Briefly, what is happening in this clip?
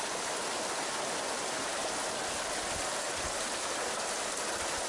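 Steady summer rain: a dense, even hiss of falling rain with scattered drop impacts.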